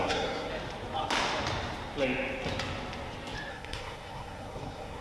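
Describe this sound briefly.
Badminton rackets striking a shuttlecock in a rally.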